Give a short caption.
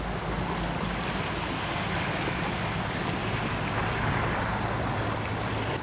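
Engine of a passenger river boat running at speed, a steady low drone, with the rush of its wake on the water. The sound changes abruptly several times.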